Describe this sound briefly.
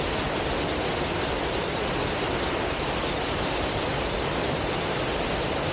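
Dry Falls, a high waterfall on the Cullasaja River, pouring in heavy flow: a steady, unbroken rush of falling water.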